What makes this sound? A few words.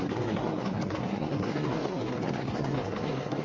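wind noise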